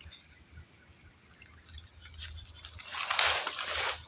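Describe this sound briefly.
Water splashing and sloshing in short bursts.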